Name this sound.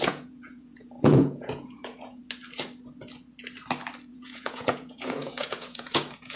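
cellophane wrapper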